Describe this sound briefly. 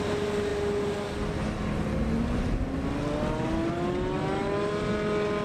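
CLAAS Jaguar 980 forage harvester's 850 hp V12 engine running under load while chopping corn.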